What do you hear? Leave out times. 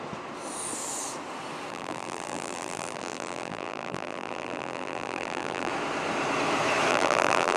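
Departing High Speed Train rolling past at low speed, a steady rumble of wheels on rail.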